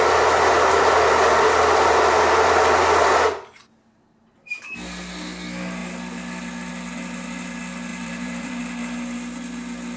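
Baratza Vario burr grinder, fitted with new burrs, grinding espresso for about four seconds and then stopping. After a short gap, the Rocket Giotto espresso machine's pump runs with a steady hum for about five seconds while it pushes water through the portafilter, then switches off.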